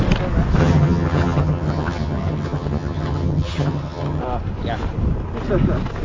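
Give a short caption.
Wind buffeting the microphone with a loud, uneven low rumble, and brief snatches of people's voices now and then.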